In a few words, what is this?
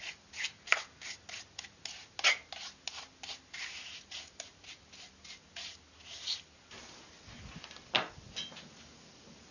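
trowel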